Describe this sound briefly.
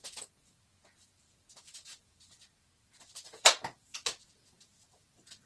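Scattered knocks and light clatter of objects being handled and set down on a table during cleaning.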